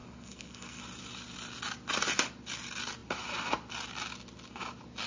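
Scissors snipping through paper, cutting a straight slit into a paper circle: quiet, separate snips that start about one and a half seconds in and come every half second or so.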